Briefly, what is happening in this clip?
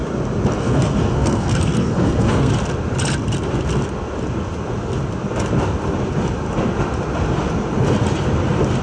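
R62A subway train heard from inside the lead car, running on into an underground station: a steady rumble of wheels on rail with scattered clicks from rail joints.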